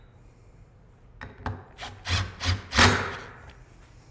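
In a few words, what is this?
impact driver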